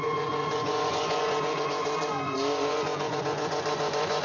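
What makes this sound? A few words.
car engine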